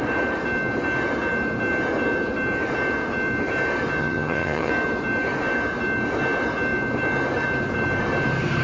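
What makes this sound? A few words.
passenger train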